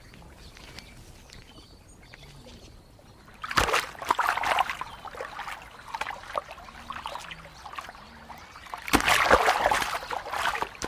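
Two bursts of wet splashing and sloshing, each opening with a sharp knock: one about three and a half seconds in and a longer one near the end, with faint background between.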